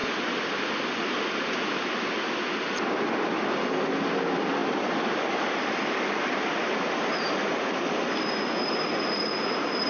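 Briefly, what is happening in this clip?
Steady hum of distant city traffic.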